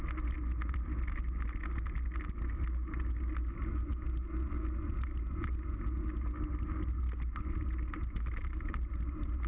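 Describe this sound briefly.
Mountain bike ride noise: steady wind rush on the camera microphone with tyres rolling over a dirt trail, and frequent small knocks and rattles as the bike goes over bumps.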